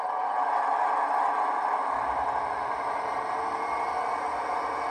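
ESU sound decoder in a Piko H0 model of a class 612 Regio-Swinger diesel railcar, playing its diesel engine running sound through the model's small speaker as the model rolls slowly along the track. A deeper hum joins in about two seconds in.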